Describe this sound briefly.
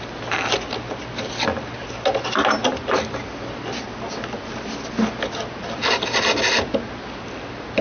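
Hand disassembly of an old Hitachi Koki electric polisher: a screwdriver and small screws clicking, scraping and knocking against the tool's metal housing and the wooden tabletop. Irregular taps and clicks.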